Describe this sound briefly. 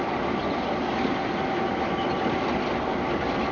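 A group of EMD GP16 diesel-electric locomotives running light through a rail yard, their diesel engines running steadily. Thin wheel squeal and clacking over the rails come through.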